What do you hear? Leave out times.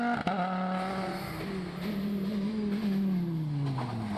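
Audi Sport quattro S1 rally car's turbocharged five-cylinder engine driven hard past the microphone.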